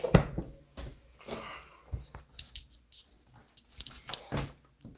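Handling noise: irregular light knocks, clicks and rubbing as hands move the monitor and the phone held against it, the sharpest knock about a third of a second in.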